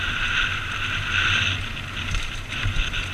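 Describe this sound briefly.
Mountain bike descending a rocky dirt trail: tyres rolling and crunching over loose gravel and the bike rattling over bumps, with wind noise on the microphone. The noise grows louder as the speed picks up, with a few harder jolts.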